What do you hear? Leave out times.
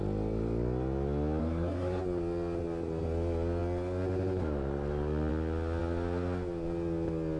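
Motorcycle engine pulling through the gears.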